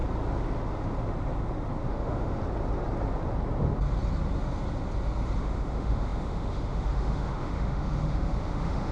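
Hurricane wind buffeting the microphone with wind-driven rain: a steady, heavy rush with a deep rumble, with a little more hiss from about four seconds in.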